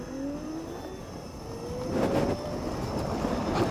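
Electric motorcycle's 3000-watt motor whining under hard acceleration from a standstill, its pitch rising steadily as speed builds, over wind rushing past the microphone that grows louder.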